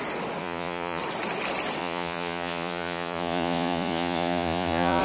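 Achankovil river water rushing and churning over a low weir, a steady, even rush of water.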